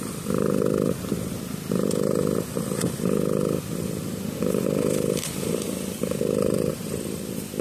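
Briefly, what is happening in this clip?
Domestic cat purring contentedly while being stroked.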